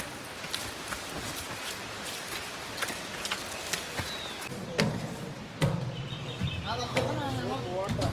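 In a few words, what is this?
footsteps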